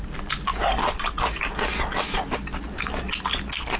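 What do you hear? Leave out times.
Close-miked wet chewing and lip smacking of a person eating raw seafood sashimi: a rapid run of small sticky mouth clicks.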